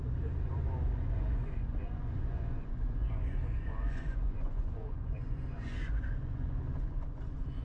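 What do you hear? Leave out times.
Steady low engine and road rumble heard from inside a moving vehicle's cabin, with faint snatches of emergency-service radio voices now and then.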